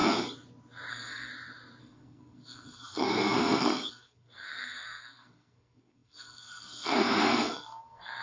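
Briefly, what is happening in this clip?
A young woman snoring in her sleep.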